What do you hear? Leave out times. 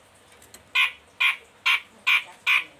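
Cucak jenggot (bulbul) giving short, harsh rasping calls.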